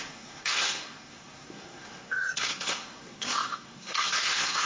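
Stiff paper label rustling and crinkling in several short bursts as hands press and smooth it onto the glued rind of an Emmentaler cheese wheel.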